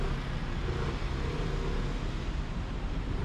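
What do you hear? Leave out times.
Road traffic at a busy city intersection: car and van engines running close by, with vehicles passing.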